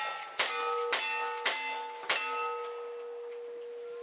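A lever-action rifle firing a fast string of shots about half a second apart, each shot followed by the ring of a struck steel target at its own pitch. The shooting stops about two seconds in, and the last steel target keeps ringing as it fades.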